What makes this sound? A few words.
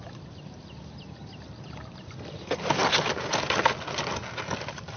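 rustling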